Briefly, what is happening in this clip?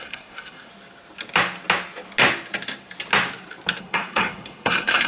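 Fingers working a Ferranti ULA chip into its socket on a ZX Spectrum circuit board: scattered small clicks and scrapes of the chip and its pins.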